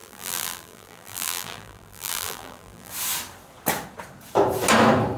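Silage being scraped and pushed along a concrete feed alley with a long-handled tool, in soft swishing strokes about once a second. About four seconds in come a sharp knock and then a louder clatter with a ringing edge.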